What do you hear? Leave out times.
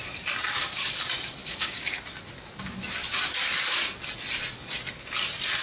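Thin metal leaf crinkling and rustling as it is pressed and rubbed down by hand onto tacky adhesive, in irregular crackly bursts with short pauses between them.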